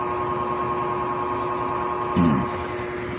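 A steady background hum holding two fixed tones, with a short murmur from a man's voice about two and a half seconds in.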